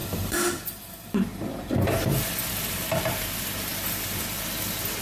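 Prawns sizzling in oil in a Happycall double-sided frying pan, with a few sharp knocks and clicks as the pan's hinged lid and handle clasp are worked open. The sizzle turns steady and stronger from about two seconds in, once the lid is up.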